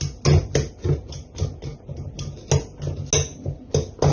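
Potato being crushed with a metal utensil in a bowl: repeated taps and knocks of metal against the dish, about three a second, some with a short bright ring.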